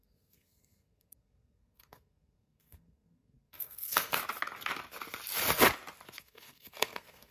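A plastic blister pack of clear adhesive hooks being torn and peeled open from its card backing, crinkling and tearing for about four seconds after a quiet start with a few faint clicks.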